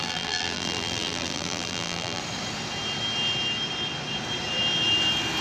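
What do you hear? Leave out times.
Trucks and cars passing, a steady rumble of engines and tyres.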